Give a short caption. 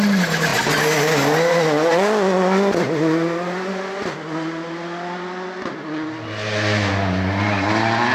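Rally cars driven flat out on a tarmac stage, several in turn. Each engine climbs in revs and drops in pitch at each upshift.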